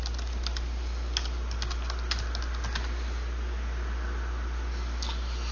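Typing on a computer keyboard: a run of irregular key clicks through the first three seconds and a couple more near the end, over a steady low electrical hum.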